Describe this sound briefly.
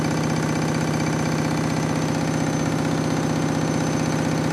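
Front-loading washing machine spinning a load of towels, its motor and drum giving a steady hum at one constant speed with no rise or fall in pitch.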